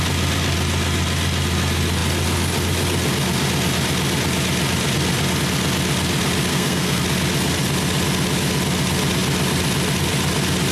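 Freshly rebuilt GM LT-series V8 truck engine, fitted with an aftermarket camshaft and with its AFM/DOD cylinder deactivation deleted, running steadily on its first start-up. Its note steps up to a higher engine speed about three seconds in.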